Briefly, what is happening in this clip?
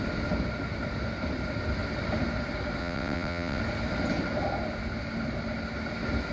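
Running noise of a Keikyu 1500 series chopper-controlled electric train heard from inside the car at about 95–100 km/h: a steady rumble of wheels on rail under a steady electrical whine.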